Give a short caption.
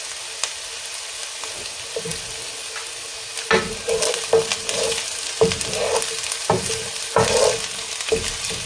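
Wooden spatula scraping and stirring chopped onion and sliced garlic around a ceramic-coated frying pan, over a gentle steady sizzle of oil on low heat.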